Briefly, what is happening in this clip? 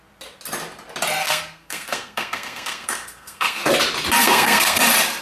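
Lars Berg Spar 7 coin-flick gambling machine being played: coins clicking and clinking through the mechanism.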